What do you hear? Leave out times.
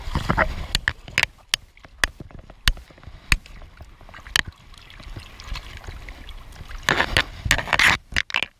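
Metal fishing forceps knocking against a GoPro's plastic housing, many sharp irregular clicks. Water splashing and sloshing in bursts.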